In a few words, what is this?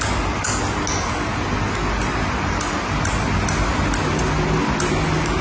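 bottle sucking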